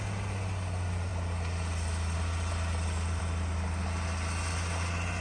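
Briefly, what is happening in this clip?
Bulldozer's diesel engine running steadily, its low note dropping and rising again several times.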